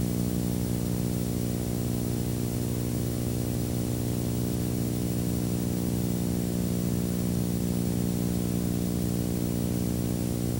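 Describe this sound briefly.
Steady low electrical hum and buzz over faint hiss, unchanging.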